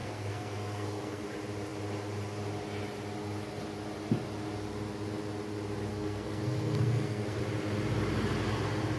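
A steady low mechanical hum, with a single sharp click about four seconds in. The hum grows louder and deeper for a few seconds near the end.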